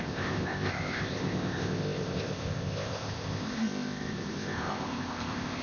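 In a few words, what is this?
vehicle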